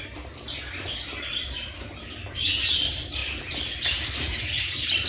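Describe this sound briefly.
A flock of budgerigars chattering and chirping.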